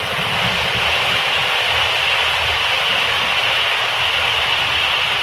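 Hornby Class 43 HST model train with a long rake of coaches running on the layout's track: a steady rushing hiss from its wheels and motor. The model has no sound fitted, so this mechanical running noise is all it makes.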